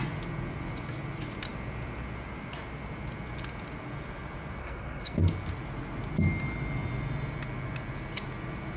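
Two dull knocks about a second apart, a little past halfway, as the plastic speaker housing is handled and bumped during disassembly, with a few faint clicks over a low steady hum.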